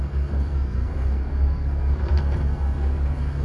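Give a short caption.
Diesel engine of a Dennis Trident 2 double-decker bus idling with a steady low hum.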